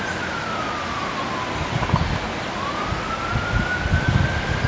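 An emergency vehicle's siren wailing: its pitch falls slowly, rises again over a couple of seconds, and starts to fall once more near the end. Low bumps sound underneath.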